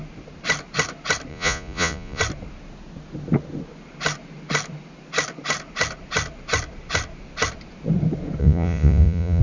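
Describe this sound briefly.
Airsoft high-capacity magazine being wound by its ratchet wheel.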